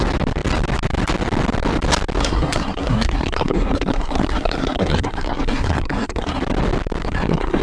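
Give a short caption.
Two Class 47 diesel locomotives' Sulzer twelve-cylinder engines running at the head of the train, heard from an open coach window just behind them, mixed with heavy wind buffeting on the microphone. The sound is very loud and steady.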